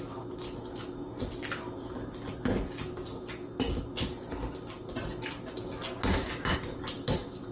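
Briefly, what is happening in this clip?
Bananas being mashed in a bowl with a kitchen utensil: irregular clinks and taps of the utensil against the bowl.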